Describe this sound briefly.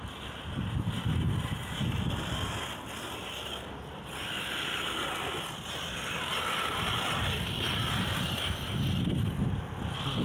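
HPI Apache radio-controlled truck running over a dirt track, getting louder and fainter as it passes.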